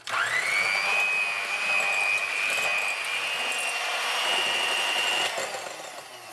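Electric hand mixer with twin wire beaters starting up and whipping eggs with sugar in a glass bowl. The motor whine climbs quickly, then holds steady, and drops to a quieter running sound a little over four and a half seconds in.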